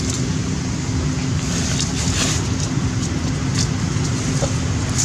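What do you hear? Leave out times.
Scattered crackles and rustles of dry leaf litter as baby monkeys scramble over it, over a steady low rumble.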